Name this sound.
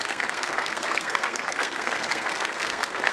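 applause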